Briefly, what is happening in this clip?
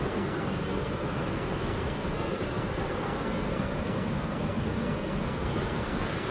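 Mountain stream rushing over rocks in a small cascade.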